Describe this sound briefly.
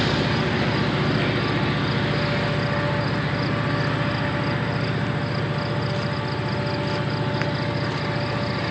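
Northshore Mining diesel-electric locomotive working a train of ore cars.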